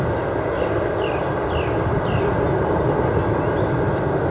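Airbus A300's jet engines at take-off power, a steady low rumble as the airliner climbs away. A few short falling bird chirps come through in the first half.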